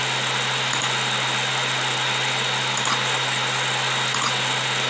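Steady hiss with a low hum underneath, broken by a few soft clicks: one about a second in, one around three seconds, and a quick pair just past four seconds.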